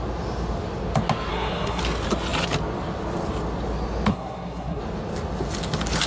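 Plastic vermicompost tower trays being handled and lifted off the stack: a few sharp clacks and short bursts of scraping, over a steady low background hum.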